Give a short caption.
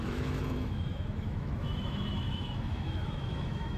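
Busy road traffic: motorcycles, scooters, cars and an auto-rickshaw passing close by, with a steady engine rumble.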